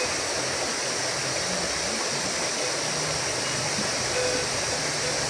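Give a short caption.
Steady rushing of water from a waterfall.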